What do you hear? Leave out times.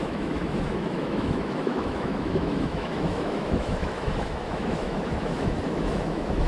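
Sea waves washing against shoreline rocks, with wind buffeting the microphone.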